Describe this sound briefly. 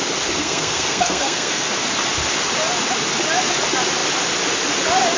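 Steady rushing of flowing stream water.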